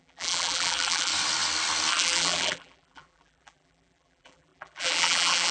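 Cordless power ratchet spinning a socket on the oil sump's bolts in two runs of about two seconds each, the pitch falling as the motor winds down at the end of each.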